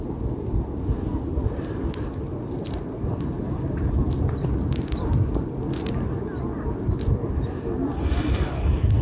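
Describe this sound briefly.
Wind rumbling unevenly on a phone microphone outdoors, with a few faint clicks scattered through it.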